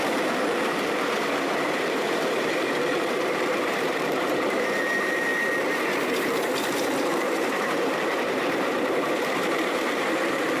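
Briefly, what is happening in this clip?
Ride-on miniature railway train running steadily along the track, heard from one of its riding cars: the continuous rolling noise of small wheels on narrow-gauge rails mixed with the hum of the little locomotive's motor.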